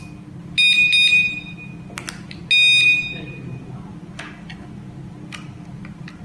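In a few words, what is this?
door alarm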